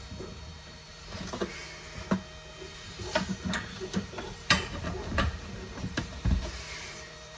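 Irregular light clicks and knocks of copper pipework being handled and pushed into place by hand, with small scrapes in between.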